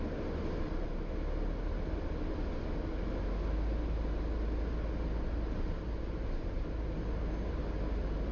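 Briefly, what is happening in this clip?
A London double-decker bus running, heard from inside on the upper deck: a steady low engine drone with road and body rumble.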